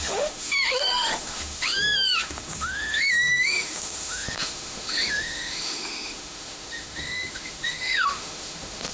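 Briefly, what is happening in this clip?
Newborn puppies squeaking and whimpering.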